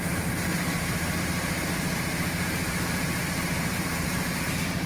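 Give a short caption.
Large band sawmill running steadily, its blade cutting lengthwise through a dry tamarind log: a constant hum under a hissing cutting noise.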